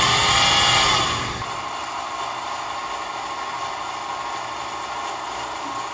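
A small 12-volt geared DC motor whirring for about a second and a half, its pitch sweeping up and back down as its speed controller knob is turned. It then drops to a faint steady hum.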